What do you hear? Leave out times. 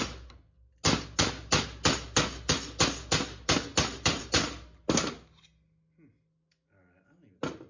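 A steel adjustable wrench used as a hammer, striking a fog machine's aluminium vaporizer block to pound a stuck part out.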